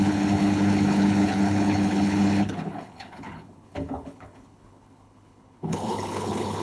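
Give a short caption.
Beko WMP511 front-loading washing machine moving water between the main wash and the first low-level rinse.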